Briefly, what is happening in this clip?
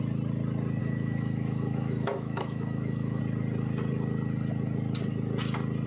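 An engine aboard a squid-fishing boat running steadily with an even, unchanging drone.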